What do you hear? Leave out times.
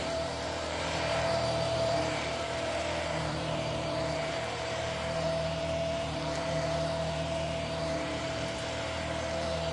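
Hart upright vacuum cleaner running steadily with a constant whine, its head rubbing across the rug pile as it is pushed back and forth.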